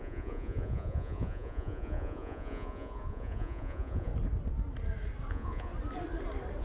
Recorded as part of the graduation work on sound perception.